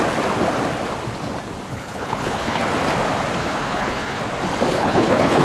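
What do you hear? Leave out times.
Ocean surf: waves breaking and washing up a beach, rising and falling in slow swells.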